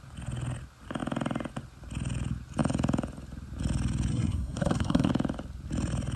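F2 Savannah cat purring loudly in contentment, a low rumble that comes in rhythmic pulses of under a second, about one a second, with each breath in and out.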